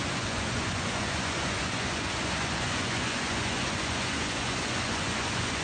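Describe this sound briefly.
Steady rushing of a fast-flowing creek, an even hiss of water that holds unchanged throughout.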